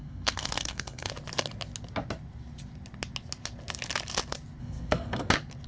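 Foil trading-card pack crinkling in the hands and being snipped open with scissors: a dense run of sharp, irregular crackles.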